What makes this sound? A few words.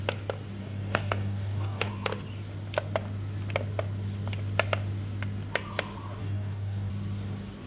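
RC transmitter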